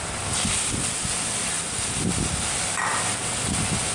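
Spice gravy boiling and sizzling in a stainless steel kadai as fried potato cubes are tipped in: a steady hiss that starts about half a second in, with a few soft knocks of potatoes and bowl against the pan.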